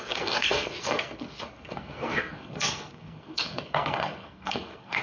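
Close-miked eating sounds of thick, spicy instant ramen noodles eaten by hand: slurping, chewing and wet lip smacks, as a string of short, irregular clicks and smacks.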